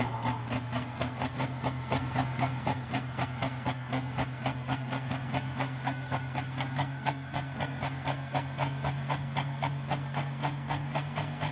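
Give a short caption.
Pro Stock pulling tractor's turbocharged diesel engine running with a rapid, even pulsing lope that rises slowly in pitch.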